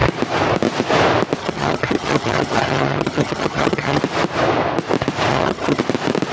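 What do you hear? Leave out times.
Aerial fireworks display.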